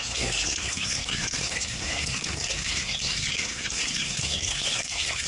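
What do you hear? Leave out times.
Water trickling steadily into a koi pond.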